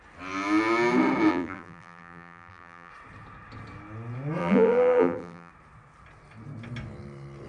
Veals are separated from cows. This makes a mega cow crisis. A veal is crying so much that it losts voice. This makes a monstruous bear sound, grouar ! Thanks to Didier Ryckbosch welcoming me in the farm.